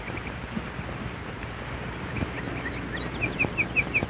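Small songbirds chirping faintly: a quick run of short chirps near the start and a few scattered higher notes, then a steady series of about eight clear chirps, about five a second, near the end, the loudest part.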